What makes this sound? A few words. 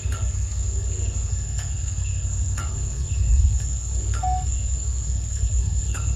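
insects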